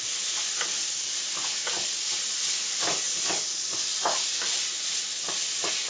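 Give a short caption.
Minced chicken sizzling in a frying pan with onions and carrot, with a steady hiss. A wooden spatula breaks up and stirs the meat, making irregular scrapes and knocks against the pan.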